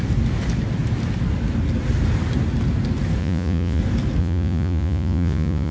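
Ferry's engines running, a steady low rumble heard from inside the passenger cabin, with a faint steady hum over it.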